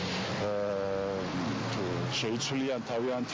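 A man speaking, who holds one long, level vowel for about a second near the middle.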